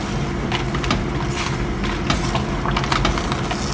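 Wooden cooking chopsticks pushing cabbage leaves down into a stainless-steel pot of boiling salted water, making faint scattered clicks and soft rustles over a low steady hum.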